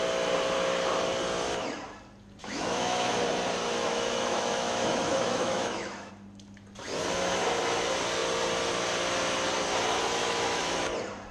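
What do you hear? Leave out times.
Pressure washer running and spraying, a steady motor hum under the hiss of the water jet.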